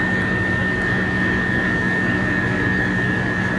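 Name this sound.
machine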